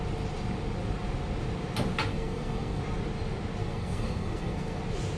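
Interior of a Siemens C651 train car standing at a station with its doors open: a steady low rumble with a faint steady hum, and two sharp clicks in quick succession a little over one and a half seconds in.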